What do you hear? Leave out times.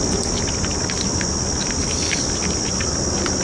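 A chipmunk cracking and nibbling seeds and corn: a steady run of quick, small clicks. Under it, a steady high-pitched insect drone.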